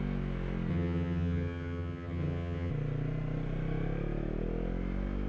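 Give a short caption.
The 321 cc parallel-twin engine of a Yamaha MT-03 riding along, its note climbing as it pulls and sinking as the throttle is rolled off.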